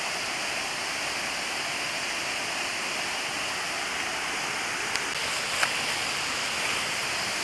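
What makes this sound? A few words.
stream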